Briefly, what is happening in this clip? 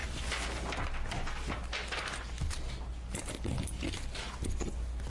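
Paper rustling and shuffling as sheets and cardboard folders are leafed through and handled on a table, in irregular soft crackles and knocks, over a steady low hum.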